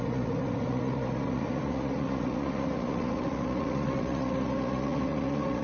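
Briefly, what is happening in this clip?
Vehicle engine heard from inside the cab, pulling under acceleration.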